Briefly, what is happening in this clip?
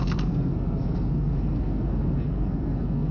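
Steady drone of an Airbus A330-300 cabin in flight, the low rumble of engines and airflow.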